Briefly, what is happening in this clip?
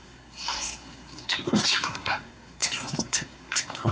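Dalmatian chewing and biting at a feathered cat toy: irregular, scattered crunching clicks.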